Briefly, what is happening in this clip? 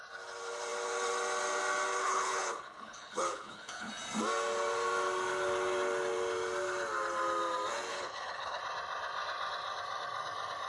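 Multi-chime steam whistle from an HO scale model CN 2-6-0 steam locomotive: one long blast, two short toots.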